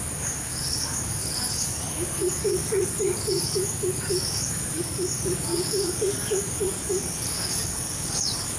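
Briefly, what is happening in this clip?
Insect chorus in tropical scrub: a constant high buzz under a regular high pulsing chirr.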